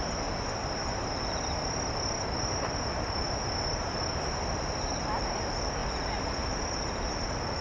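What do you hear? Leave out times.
Night insects, crickets or similar, keeping up a steady high-pitched trilling from the grass, over a low steady rumble of background noise.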